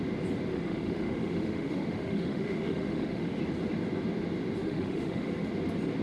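Steady cabin noise inside a Boeing 737-800: the even hum of its engines and air flow, with a faint high whine above it.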